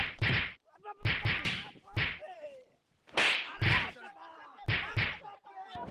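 Punches and slaps landing in quick succession, about a dozen sharp hits each with a crack and a thud. Short yells come between the hits.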